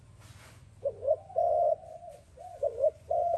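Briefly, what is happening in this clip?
Spotted dove cooing.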